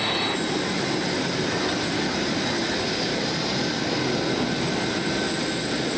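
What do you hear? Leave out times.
Steady rushing jet-turbine noise on an airport apron, with a high, steady whine over it.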